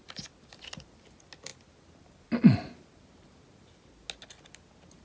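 Small, light clicks and ticks of a pentalobe screwdriver turning out the bottom screws of an iPhone 8 Plus, and of the tiny screws and driver being handled. A brief, louder falling sound comes about two and a half seconds in.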